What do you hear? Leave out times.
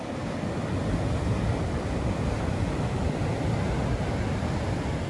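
Ocean waves crashing on shoreline rocks.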